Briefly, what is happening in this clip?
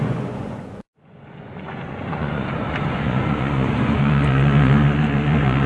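Old truck engine running as the truck drives by, its pitch shifting as it goes.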